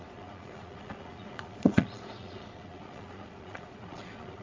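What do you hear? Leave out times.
A cup scooping flour from a metal bowl and tipping it into a wide wooden mixing bowl.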